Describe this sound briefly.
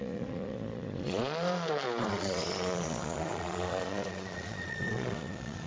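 Rally car engines on a street stage.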